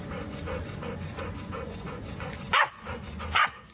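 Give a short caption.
A dog gives a few short yips.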